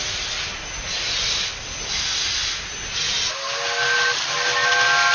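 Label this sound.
steam locomotive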